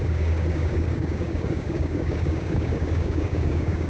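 Small motorboat's engine running steadily while under way, a continuous low hum with water and wind noise over it.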